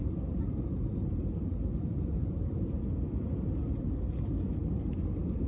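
Steady low rumble of an Airbus A320-200 in flight on its landing approach, engine and airflow noise heard inside the cabin from a window seat over the wing.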